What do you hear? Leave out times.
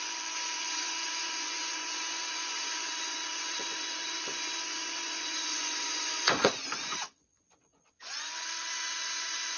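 Milwaukee cordless drill boring through a plastic ATV hood panel.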